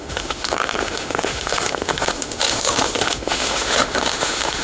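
Plastic groundbait bag crinkling and rustling in the hands as it is squeezed and shaken out into a bucket, a run of irregular crackles.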